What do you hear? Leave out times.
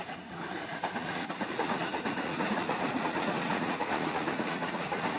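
KRL electric commuter train passing close by, its wheels clattering over the rail joints.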